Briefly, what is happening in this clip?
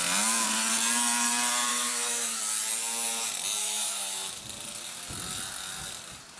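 Twin-engined mini moto running hard as it is ridden, its engine note wavering up and down with the throttle.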